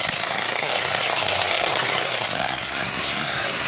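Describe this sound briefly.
Several pickup truck engines in a demolition derby revving hard together, their pitch rising and falling.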